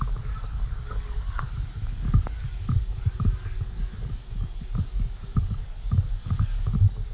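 Footsteps through long grass and camera handling as the person filming walks: a run of soft, uneven low thumps, about two or three a second, over a steady low rumble.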